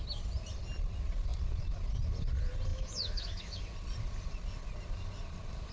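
A bird singing short phrases of quick, high, descending chirps, one near the start and another about three seconds in, over a steady low rumble.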